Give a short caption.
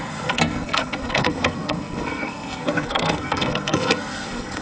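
Irregular clicks and knocks from handling a wooden wall clock's case, glass door and pendulum rod.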